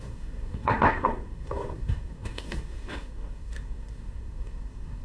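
Handling noises: a brief clatter about a second in, then scattered light rustles and clicks as sheets of paper are lifted and handled.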